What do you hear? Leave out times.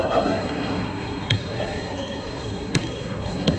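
Volleyball rally.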